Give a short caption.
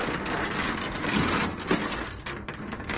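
Steel tie-down chain rattling and clanking as it is dragged and pulled hand over hand across a metal flatbed trailer deck, with many sharp link-on-link and link-on-deck clinks.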